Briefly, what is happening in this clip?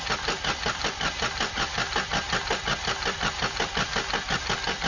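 Starter motor cranking a Peugeot 108's 1.2 PureTech three-cylinder engine with its ignition coils unplugged.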